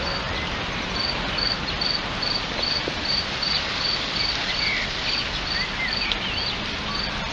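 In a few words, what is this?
insect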